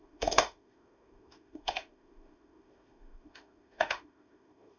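A few separate computer keyboard keystrokes, with the most distinct ones about half a second, two seconds and four seconds in and fainter key taps between, as a typo in a line of text is corrected.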